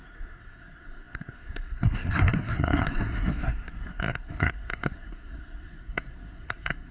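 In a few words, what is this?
boat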